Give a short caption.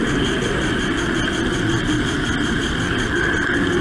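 Model train rolling along its track, heard from a camera riding on it: a steady rumbling run of wheels on rails and motor, with occasional short clicks.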